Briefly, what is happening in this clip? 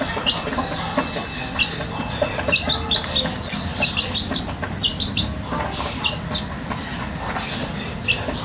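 Young chickens peeping in short, high calls, repeated many times with bunches of quick calls, over a few scattered clicks.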